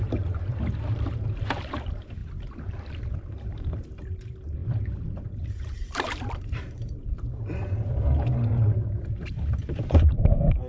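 Sea kayak adrift: water slapping and sloshing against the plastic hull, over a steady low wind rumble on the microphone, with a few sharp knocks.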